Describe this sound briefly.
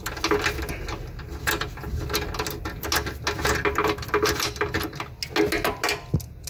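Hand ratchet clicking in quick runs as a bolt is turned out with a socket on a long extension. The clicks come in bursts separated by short pauses.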